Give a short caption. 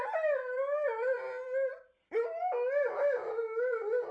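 Alaskan malamute 'talking'.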